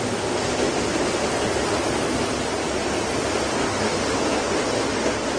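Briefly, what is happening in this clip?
OO gauge model freight train running round the layout: a steady rolling noise of the locomotive and its wagons on the track.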